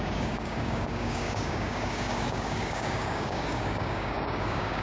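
Steady city street noise: a low rumble of passing road traffic, with a few faint short ticks over it.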